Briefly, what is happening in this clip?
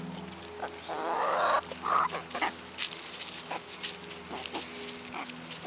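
A small flock of backyard laying hens (Orpington, Ameraucana, Barred Rock and black sex link) clucking in short calls while pecking at bread on the ground, over a steady low hum.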